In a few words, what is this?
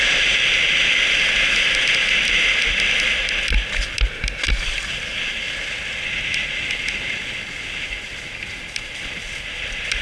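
skis on snow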